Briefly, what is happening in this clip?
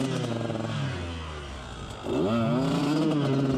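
2018 KTM 150XCW's 150 cc two-stroke single-cylinder engine revving up and falling back, over and over, in short bursts of throttle as the bike climbs a steep, slippery single track.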